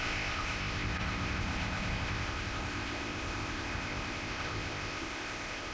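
Steady low electrical hum under an even hiss, with a single sharp click about a second in.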